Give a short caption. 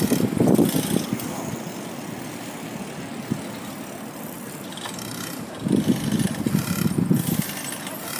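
Outdoor city ambience on a phone microphone moving through a plaza: a steady background hum.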